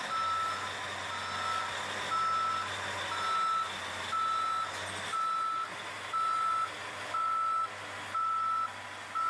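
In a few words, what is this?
backup alarm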